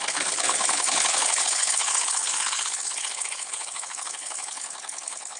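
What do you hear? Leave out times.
Old black manually driven sewing machine stitching a seam in bag fabric.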